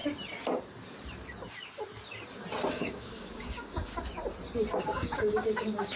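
Domestic chickens clucking in short runs of calls, busiest near the end. Three sharp knocks sound through it: one under a second in, one about three seconds in and one at five seconds.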